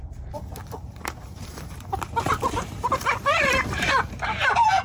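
A hen squawking loudly and repeatedly as she is caught by hand. The squawks start about two seconds in, with her wings flapping.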